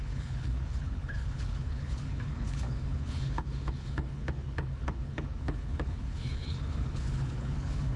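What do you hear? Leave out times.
Cleaver chopping meat on a chopping board.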